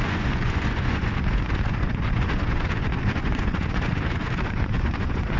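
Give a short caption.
Steady wind buffeting the microphone over the running motor of a small boat moving across the water.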